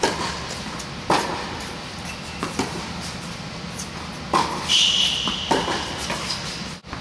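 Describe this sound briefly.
Tennis ball strikes in a rally: several sharp racket hits and bounces echoing in a large indoor court hall.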